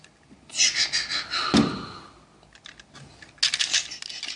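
Handling noise from a plastic and die-cast toy robot being turned over in the hands: a rustling scrape about a second in with one sharp thunk, then a quick run of small clicks and rattles near the end.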